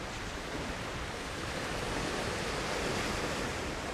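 Gentle surf washing on a sandy beach, with some wind: an even rushing noise that swells a little toward the middle and eases again near the end.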